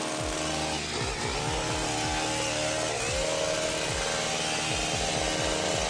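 Petrol engine of a pole hedge trimmer running at high throttle while its blades cut a shrub. The engine note dips briefly about a second in and again a little after three seconds.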